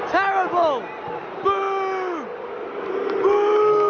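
A nearby man shouting several long calls, each held and then dropping in pitch at the end, over the steady noise of a football stadium crowd.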